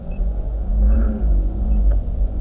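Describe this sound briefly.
Ferrari F430 Spider's V8 running at low driving speed, heard from the open cabin, with a deep rumble.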